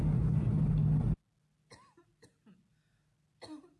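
Steady room noise with a low hum that cuts off abruptly about a third of the way in, leaving near silence broken by a few faint, short sounds, the clearest just before the end.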